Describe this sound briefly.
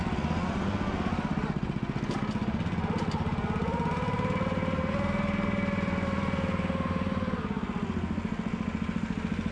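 Engine of a Permagreen Triumph ride-on spreader-sprayer running steadily as the machine is driven, with a fainter whine that rises and falls in pitch several times.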